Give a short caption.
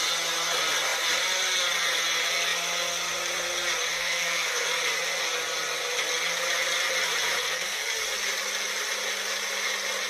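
Single-serve bullet-style blender running, crushing frozen popsicles with syrup into a slush.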